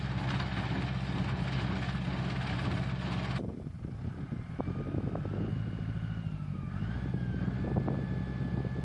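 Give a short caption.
Diesel engine of a Deutz Agroplus 70 tractor running steadily, driving a New Holland Hayliner 274 small square baler. The baler's clatter and sharp knocks ride over the engine.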